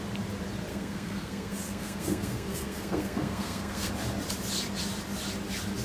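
A palm and fingers rubbing body lotion mixed with foundation cream into the skin of an upper arm: a run of soft, uneven swishing strokes starting about one and a half seconds in, over a low steady hum.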